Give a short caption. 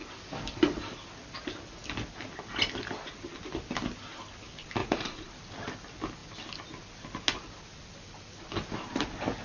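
Dog chewing and gnawing on a toy: faint, irregular clicks and crunches from teeth working the toy.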